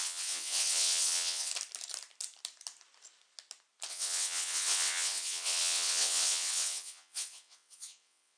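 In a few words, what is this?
plastic bag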